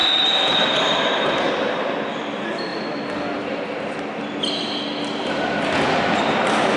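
Echoing sports-hall noise from a girls' volleyball game: players' voices and movement on the court, a few high squeaks and some ball thumps.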